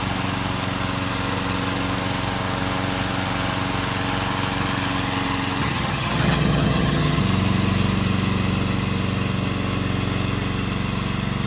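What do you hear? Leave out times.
Gasoline engine of a remote-controlled tracked lawn mower running steadily while the mower works through tall grass.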